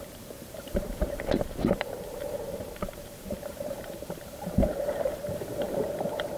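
Muffled underwater ambience with the camera submerged: a faint steady hum under scattered small clicks, with two louder knocks about one and a half seconds in and another about four and a half seconds in.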